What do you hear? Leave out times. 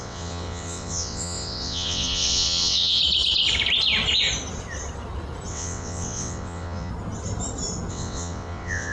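Outdoor wildlife sounds of birds and insects.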